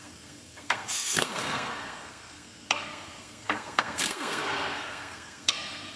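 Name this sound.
hammer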